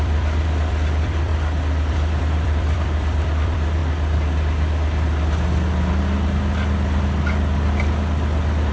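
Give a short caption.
Yanmar HS 2000 sugarcane harvester's diesel engine running with a steady low drone.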